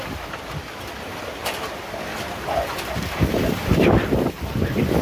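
Heavy rain pouring steadily in a storm, with a louder swell about three to four seconds in.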